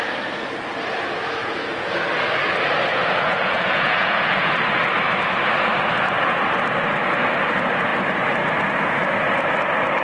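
Jet noise from a four-engined Airbus A340 rolling out on the runway just after touchdown: a steady, loud noise that swells about two and a half seconds in and then holds.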